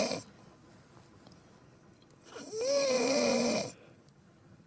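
A person snoring: one snore fading out just after the start, then a second snore lasting about a second, roughly three seconds in.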